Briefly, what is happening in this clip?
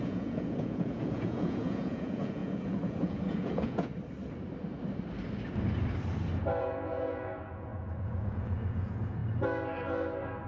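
Metrolink commuter train of bilevel coaches passing close by, with rumbling and rail clatter. After a break, a freight locomotive horn sounds two long blasts from an approaching train.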